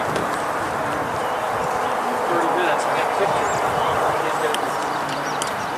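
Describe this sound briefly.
Distant voices of players and spectators calling out across a soccer field over a steady background murmur, with a few faint sharp taps.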